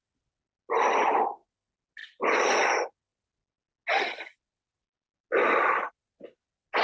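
A man exhaling hard through his mouth, about once every second and a half, six breaths in all: heavy breathing from exertion during a dumbbell lunge set.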